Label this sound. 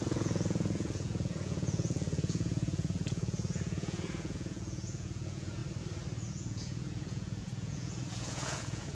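engine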